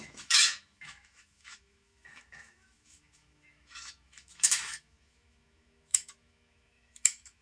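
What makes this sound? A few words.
broom machine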